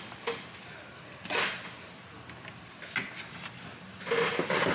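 Rubber coolant hose being pushed back onto the expansion tank by hand: a few short rubbing and scraping sounds, a sharp click about three seconds in, and a cluster of handling noise near the end.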